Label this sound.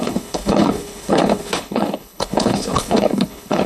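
rusted bolt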